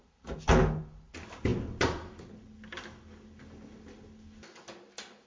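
A loud thud about half a second in, followed by two more knocks, with a few lighter clicks near the end.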